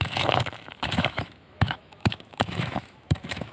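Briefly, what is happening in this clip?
Small rock hammer digging into stony, gravelly ground: a fast, irregular series of sharp knocks and gritty scrapes as stones are struck and pried loose.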